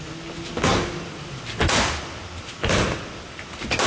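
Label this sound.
heavy bag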